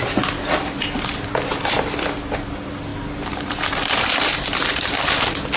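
Cardboard motherboard box being opened and the board's anti-static plastic bag crinkling as it is handled and lifted out, in a string of rustles and small clicks that gets busier in the last two seconds.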